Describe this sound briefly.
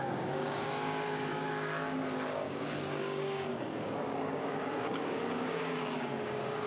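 Non-winged sprint car V8 engines racing on a dirt oval, several cars running together, their pitch rising and falling over and over as they accelerate and lift off for the turns.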